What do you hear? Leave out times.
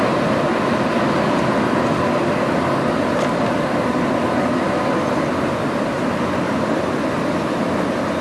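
Freight train of autorack cars rolling along the track: steady wheel-on-rail noise.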